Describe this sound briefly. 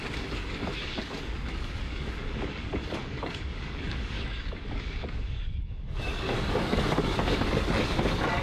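Loaded ore train rolling past, with wheel clatter on the rails.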